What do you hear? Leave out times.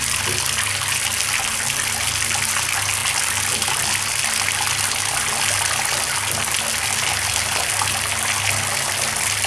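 Bathtub filling from a running tap.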